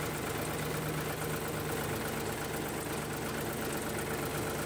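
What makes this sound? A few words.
motor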